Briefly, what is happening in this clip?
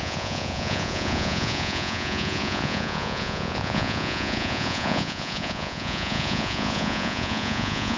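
Heavy equipment engine running steadily.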